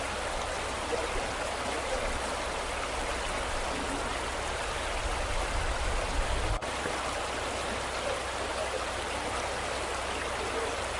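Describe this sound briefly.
Steady rushing roar of a torrent of muddy floodwater.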